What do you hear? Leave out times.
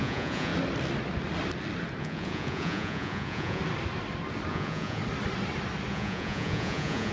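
A pack of motocross bikes racing around an indoor arenacross dirt track, their engines revving together without a break, heard inside the arena.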